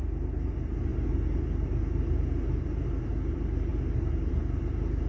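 Steady low rumble inside the cabin of a Chery Tiggo 8 with its engine running at idle.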